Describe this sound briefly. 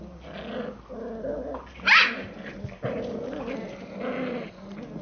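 A litter of eight-week-old Mudi puppies growling in play as they tug at a rag toy.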